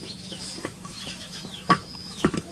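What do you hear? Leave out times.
Sharp plastic clicks and knocks as a plug and power strip are handled beside a submersible pump, with small birds chirping in quick falling calls between them. The pump itself is not running.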